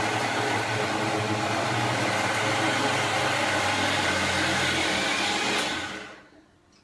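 Electric mixer grinder motor running steadily at full speed, grinding a wet batter of soaked moong dal and ragi flour. About six seconds in it is switched off and spins down.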